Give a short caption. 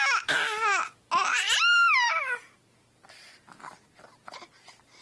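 Infant babbling in loud, high-pitched vocal bursts with a wavering, sliding pitch: five bursts.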